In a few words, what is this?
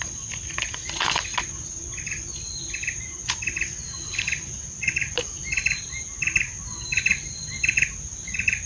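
bird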